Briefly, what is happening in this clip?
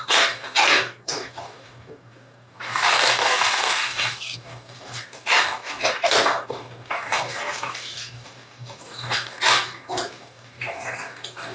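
Foil trading-card packs being torn open and crinkled, with cards shuffled and tapped onto stacks.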